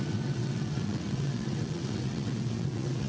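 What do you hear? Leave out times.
Towing motorboat's engine running at a steady speed, a constant drone, over the rush of its wake.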